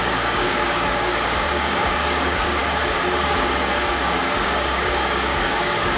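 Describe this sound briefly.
Cooling fans of a powered-up enclosed fiber laser engraving machine running with a steady whirring hum.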